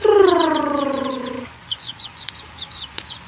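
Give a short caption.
Baby chicks peeping, a steady scatter of short high chirps.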